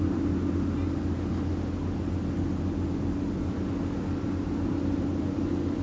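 Large ferry's engines running with a steady low rumble, joined by a faint high-pitched ticking about four times a second.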